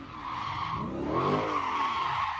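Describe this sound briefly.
A car doing a burnout in donuts: the engine revs up and down over and over while the spinning rear tires squeal.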